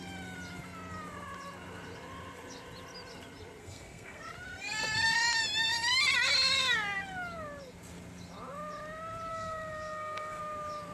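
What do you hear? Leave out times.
Two cats yowling at each other in a standoff before a fight: long, drawn-out wailing calls.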